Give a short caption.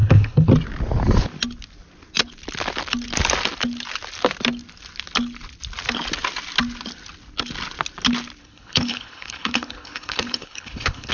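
Axe chopping through lake ice that has refrozen 3–4 inches thick over an old ice-fishing hole.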